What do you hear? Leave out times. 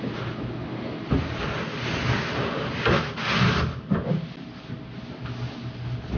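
Hard panels being handled and fitted on a car roof.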